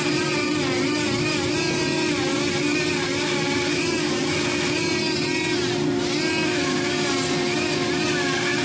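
Dremel flex-shaft rotary tool spinning a homemade Scotch-Brite sanding pad against carved wood, a steady motor whine whose higher pitch wavers up and down as the pad works over the surface. The pad is smoothing the carved beard and edges before the wood is burned.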